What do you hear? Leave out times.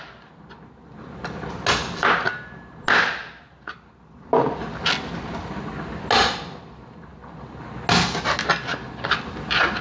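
Cleaver chopping pieces of cooked chicken on a plastic cutting board.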